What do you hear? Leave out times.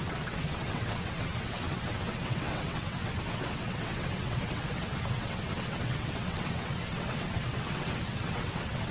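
A steady, high-pitched drone of insects over a low background hiss.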